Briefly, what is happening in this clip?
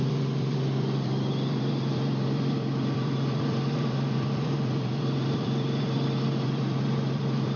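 Helicopter engine and rotors heard from inside the cabin in flight: a loud, steady drone with a strong constant low hum.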